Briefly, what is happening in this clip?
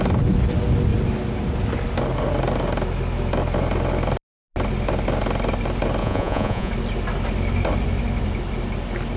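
Car engine idling steadily.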